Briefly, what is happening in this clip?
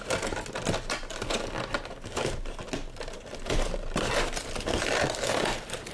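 Action-figure box packaging being worked open by hand: crinkling and tearing with scattered sharp clicks.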